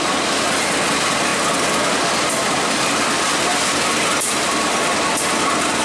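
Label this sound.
diesel locomotive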